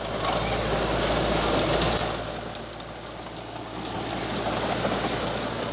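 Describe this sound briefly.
Komatsu D31P-18 crawler dozer's diesel engine running as the machine is worked, its sound swelling and easing several times, with a few sharp knocks along the way.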